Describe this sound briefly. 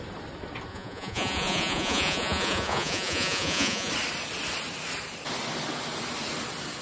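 Ice plant machinery running: a belt-driven ice crusher and a bucket elevator carrying crushed ice, a steady mechanical noise that changes at several cuts.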